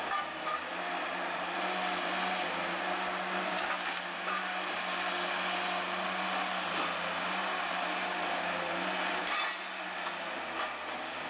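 Tigercat tracked harvester's diesel engine and hydraulics running steadily while its Waratah 624 Super harvesting head works among pine trees, with sharp cracks of breaking wood about four times.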